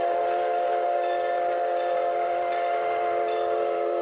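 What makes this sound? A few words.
steam locomotive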